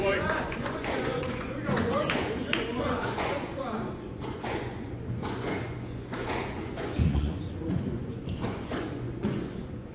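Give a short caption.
Squash rally.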